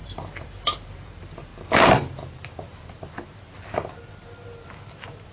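Small screwdriver and plastic and metal parts of a steam cleaner being worked by hand: a few faint clicks, with one louder knock about two seconds in.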